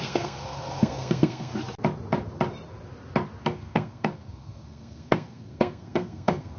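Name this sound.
cleaver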